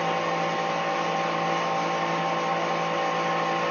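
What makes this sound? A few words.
machine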